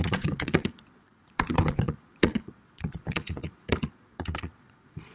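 Typing on a computer keyboard: several quick runs of key clicks with short pauses between them.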